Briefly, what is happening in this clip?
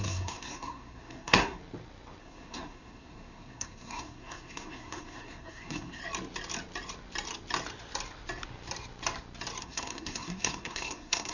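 Wire whisk rattling and scraping against a metal pot as milk pudding is stirred.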